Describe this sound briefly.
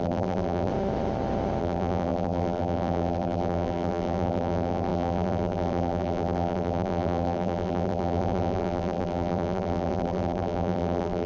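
Flight Design CTSW light aircraft's Rotax 912 engine and propeller heard from inside the cockpit, a steady unbroken drone with a constant droning note, climbing out just after takeoff.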